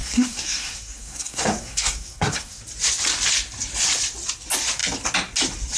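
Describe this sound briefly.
Irregular knocks, thumps and rustling as a closet door is opened and handled.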